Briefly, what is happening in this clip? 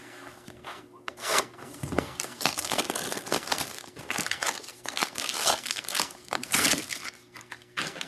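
Trading-card boxes being unpacked by hand: plastic wrap and foil wrappers tearing and crinkling, and cardboard rustling, in irregular bursts.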